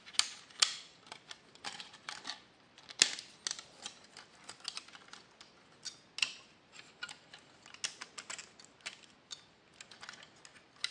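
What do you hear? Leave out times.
Hard plastic parts of a transforming toy robot clicking and snapping into place as its limbs and panels are folded by hand, with irregular clicks coming in quick bunches.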